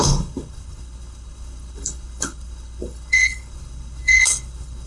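A plug pushed into a power strip with plastic clicks and cord rubbing, then a few sharp clicks and two short high beeps about a second apart from a CyberPower 1285AVR UPS as it switches on.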